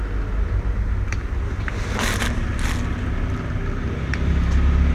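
Electric mosquito-swatter racket zapping mosquitoes on its charged grid: sharp crackling snaps about two seconds in, again a moment later, and once more at the very end, over a steady low hum.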